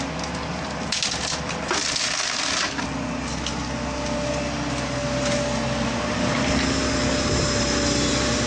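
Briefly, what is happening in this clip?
Liebherr 900 excavator's diesel engine and hydraulics running steadily while its hydraulic tree-felling head grips and cuts through tree trunks. Wood cracks and splinters in sharp snaps.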